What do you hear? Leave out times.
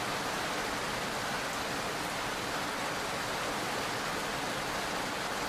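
Steady rain falling, an even unbroken hiss with no thunder.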